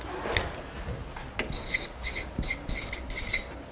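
Marker pen writing on a flip-chart pad: a single click a little over half a second in, then a quick run of short scratchy strokes from about one and a half seconds on.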